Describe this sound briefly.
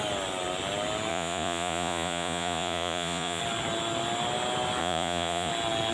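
Two-stroke chainsaw making a felling cut at the base of a large bendo tree trunk.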